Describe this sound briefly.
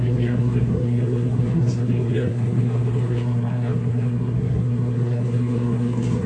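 A steady low hum of a small motor running without change.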